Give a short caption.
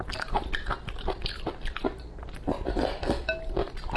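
Close eating sounds: chewing pickled chili peppers and eating rice porridge from a porcelain bowl, with chopsticks clicking against the bowl. The sounds come as many short, irregular clicks and mouth noises.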